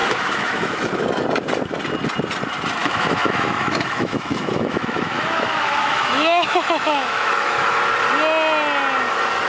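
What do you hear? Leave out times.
Small outboard motor running steadily.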